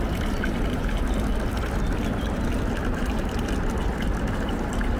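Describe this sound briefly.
Water from a stone village fountain's spout pouring into a granite trough.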